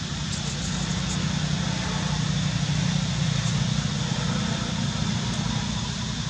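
A low, steady engine hum that grows louder toward the middle and eases off again.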